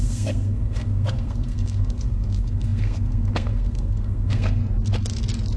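A steady low rumbling drone of horror-film ambience, with scattered faint clicks and crackles over it.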